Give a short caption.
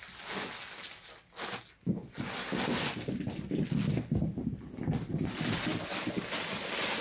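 A Yorkie puppy and a Pomchi playing rough, with scuffling and rustling, crinkling fabric from a pet play tunnel coming in uneven bursts.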